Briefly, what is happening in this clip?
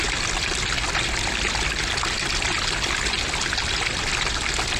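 Small rocky stream babbling steadily, its water trickling and splashing over stones in a little cascade.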